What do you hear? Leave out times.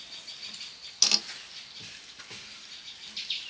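Wet squelching and sharp clicks of a hand kneading and squeezing water-soaked rice (panta bhat) against a steel plate, in several bouts with quick runs of squishes between them. Birds chirp faintly in the background.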